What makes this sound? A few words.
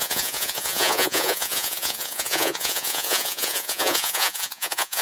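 firework fountain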